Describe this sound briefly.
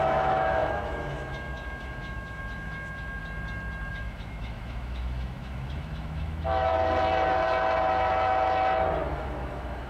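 Approaching diesel locomotive sounding its multi-note air horn for a grade crossing: two long blasts.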